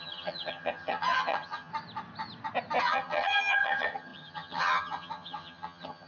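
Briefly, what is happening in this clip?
A flock of free-range chickens clucking and calling continuously.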